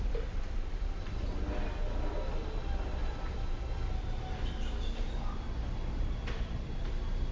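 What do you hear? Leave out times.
Car ferry's engines running on board in a steady low drone.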